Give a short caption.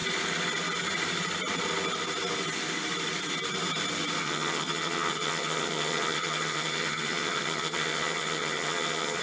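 Electric drill with a tubular cutting bit grinding a hole through 10 mm aquarium glass, in the last couple of millimetres before breaking through.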